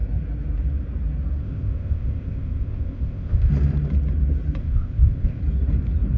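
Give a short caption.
Hong Kong Light Rail Phase III car running along the track, heard from inside the car as a steady low rumble with a few sharp clicks.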